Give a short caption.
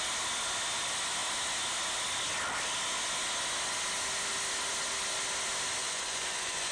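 Portland 14-inch electric chainsaw running flat out while cutting through a log, its motor pitch dipping and recovering with the load.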